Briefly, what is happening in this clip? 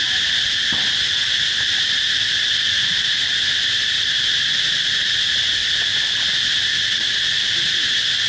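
Steady chorus of insects, a continuous high-pitched buzz that holds at an even level without breaks.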